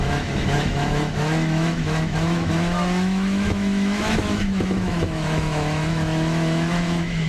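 Rally car engine heard from inside the cabin, pulling hard at high revs with the pitch climbing slowly, a brief dip about four seconds in, then held steady; near the end the revs fall away as the driver lifts off.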